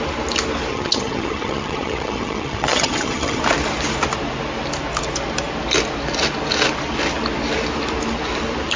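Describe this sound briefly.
Lay's potato crisps being bitten and chewed, with close, irregular crunching and several sharper snaps.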